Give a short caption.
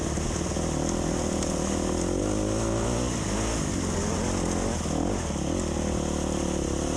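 Single-cylinder four-stroke engine of a freshly rebuilt 2012 KTM XC-F 250 dirt bike, running under load while being ridden. The revs rise and fall continually over a steady hiss.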